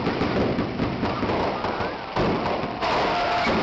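Aerial fireworks bursting overhead: dense, loud crackling and popping, with sharp bangs about two and a half and three seconds in, and a thin whistling tone near the end.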